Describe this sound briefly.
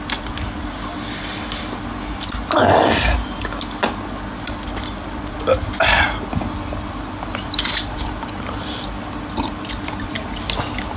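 Close-miked chewing and biting of gravy chicken feet and pani puri, with many small wet clicks and soft crunches.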